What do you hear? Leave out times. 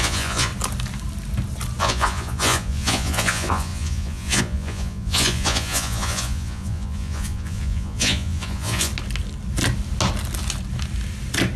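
Thick slime mixed with foam beads being poked, kneaded and stretched by hand, giving many irregular sharp pops, clicks and crackles over a faint low hum.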